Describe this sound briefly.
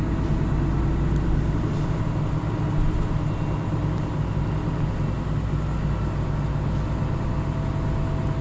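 Mercedes-Benz O530 G Citaro articulated bus driving, heard inside the passenger cabin: its horizontal OM457hLA turbocharged inline-six diesel runs steadily under way, with faint higher whines that glide up and down in pitch.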